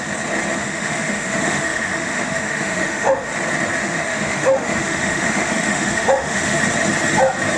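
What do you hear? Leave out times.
Homemade gasoline torch for a model steam boiler, burning at full output with a steady rushing flame noise, broken by a few short pops.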